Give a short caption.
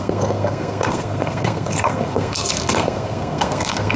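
Close-miked chewing and wet mouth clicks of a person eating chicken curry and rice by hand, the clicks scattered irregularly throughout. A faint steady hum runs underneath.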